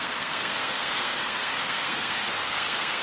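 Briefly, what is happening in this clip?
Water rushing over rock slabs and down a stepped waterfall: a steady rushing hiss.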